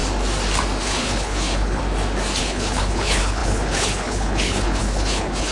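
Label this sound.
rustling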